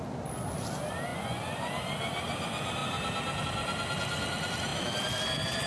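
Electric EXI 450 RC helicopter spooling up on the ground: the motor and rotors give a whine that rises slowly in pitch and grows louder as the main and tail rotors gather speed.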